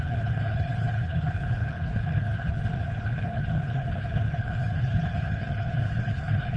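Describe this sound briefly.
Airbus A320 flight-deck noise on approach: a steady low rumble of airflow and engines, with two steady higher hums over it.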